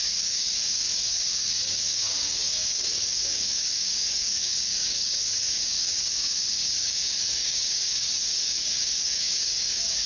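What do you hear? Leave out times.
Summer cicadas droning steadily in a high, hissing band.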